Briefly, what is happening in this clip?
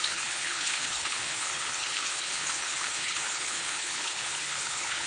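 Marinated chicken drumsticks frying in hot oil in a pan, sizzling steadily.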